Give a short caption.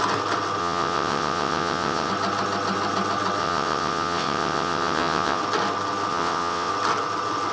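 Bench drill press running and drilling through a small metal plate, a steady motor hum with a constant high whine.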